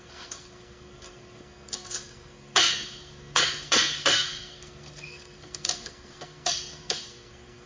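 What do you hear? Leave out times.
Sharp metallic clicks and knocks, irregular.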